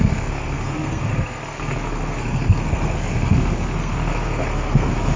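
Vehicle engine idling steadily, with a few short low thumps now and then.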